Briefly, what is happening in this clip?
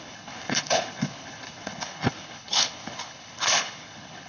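Kitchen knife cutting up a raw whole chicken on a plastic cutting board: irregular sharp knocks of the blade striking the board.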